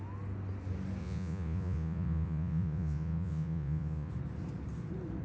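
A motor vehicle engine running nearby: a steady low rumble with a few held low tones whose pitch shifts a couple of times.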